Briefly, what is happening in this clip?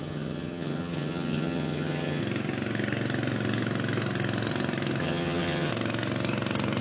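Small boat engine running steadily and growing gradually louder.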